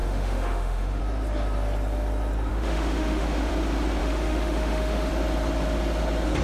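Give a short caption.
Bobcat skid steer engine running steadily.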